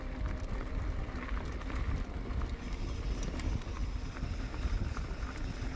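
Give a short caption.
Wind rushing over the microphone and the steady rumble of mountain bike tyres rolling over dry, rocky dirt singletrack, with scattered small clicks and rattles.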